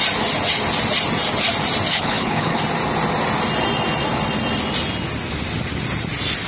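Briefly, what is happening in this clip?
Metal lathe running with a hand hacksaw cutting through the workpiece turning in its chuck.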